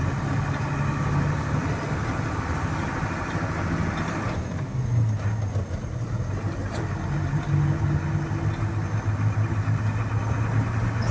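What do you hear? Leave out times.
Vehicle engine and road noise heard from inside the cab while driving, the engine hum shifting in pitch a few times. Scattered rattles and knocks.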